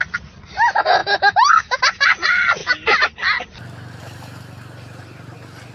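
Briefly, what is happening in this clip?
A young child laughing hard in short rapid bursts.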